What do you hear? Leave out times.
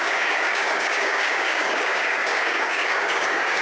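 Audience applauding: dense, steady clapping from a seated crowd that starts at once.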